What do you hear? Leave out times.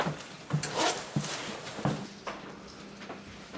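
A house door being opened and shut, with footsteps and knocks of people coming inside.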